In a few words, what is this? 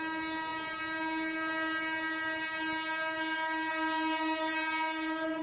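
train horn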